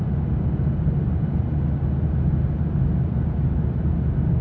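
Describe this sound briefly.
Steady cabin noise inside a Boeing 737 at cruise: a constant low rumble of airflow and jet engines, with a faint steady high tone above it.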